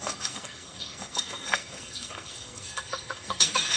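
Chickens clucking, with a quick run of short clucks from about three seconds in, over scattered short scrapes and clicks.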